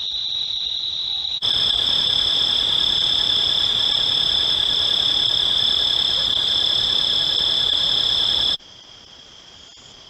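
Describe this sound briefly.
Steady, high-pitched chorus of crickets, recorded by trail cameras. The level jumps at each change of clip.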